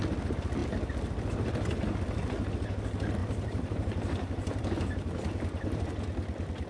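ATV engine running steadily while riding along a rocky dirt trail, a low even drone with fast firing pulses.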